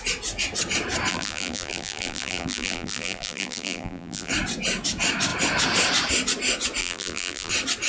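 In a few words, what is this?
air blower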